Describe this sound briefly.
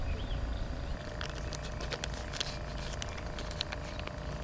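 Steady low hum of a boat's electric trolling motor with a thin whine, with scattered light clicks.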